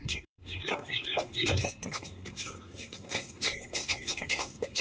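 Scattered knocks, taps and scuffs of a wooden armchair being pushed and handled on a concrete floor, with a few short high chirps in the background.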